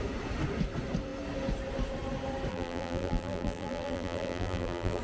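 Passenger train coaches rolling past on the track, the wheels knocking irregularly over the rails, with a steady hum through much of it.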